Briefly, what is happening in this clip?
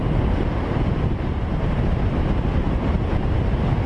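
Wind rushing over a bike-mounted camera's microphone during a fast ride.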